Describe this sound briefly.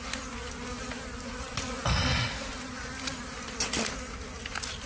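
Insects buzzing steadily, over scattered soft clicks and scrapes of hands and a knife working raw fish flesh.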